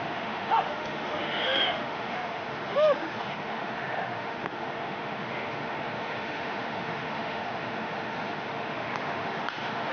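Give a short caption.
Ballpark crowd noise, a steady murmur with a few distant fan shouts.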